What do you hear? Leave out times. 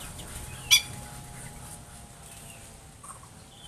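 Small birds' wings flapping in an aviary: a series of sharp, quick flutters as birds land and take off.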